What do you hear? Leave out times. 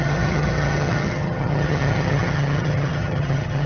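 Small petrol engine of a tracked power wheelbarrow running steadily under load as the machine drives down trailer ramps.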